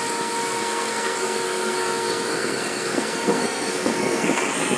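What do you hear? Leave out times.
Heavy lifting crane's diesel engine running steadily under load during a lift.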